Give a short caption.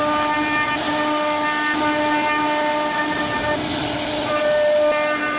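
CNC router spindle running at high speed with a steady high whine, its bit carving into a wooden door panel with a hiss of cutting.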